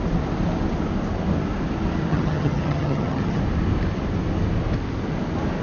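Steady low rumbling noise of a moving vehicle, with wind on the microphone.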